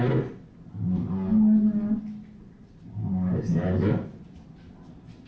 "sny po europu" (dreams of Europe) by sergiy petlyuk
27 August 2009, ~17:00